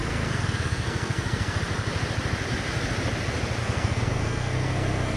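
Motorcycle engine running at low revs with a steady pulsing beat, the bike crawling over a rough, wet, rocky track.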